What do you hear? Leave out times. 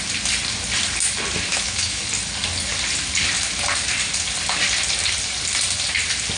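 Dried anchovies and garlic sizzling steadily in hot oil in a metal wok, with scattered pops.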